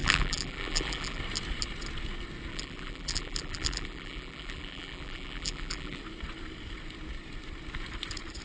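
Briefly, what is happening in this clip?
A mountain bike rolling fast down a dirt trail.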